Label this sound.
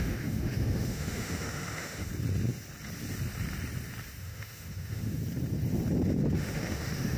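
wind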